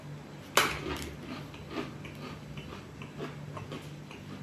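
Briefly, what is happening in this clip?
A person biting into and chewing an Oreo sandwich cookie.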